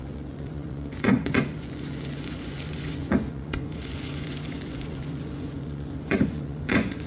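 Pancake batter sizzling faintly in a frying pan, over a steady low hum. A slotted metal spatula scrapes and taps against the pan about five times as it is worked under the pancake.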